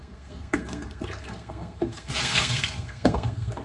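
Water splashing and sloshing as bitter gourds are rubbed and rinsed by hand in a plastic tub of water. There is a louder splash about halfway through and a sharp knock shortly after.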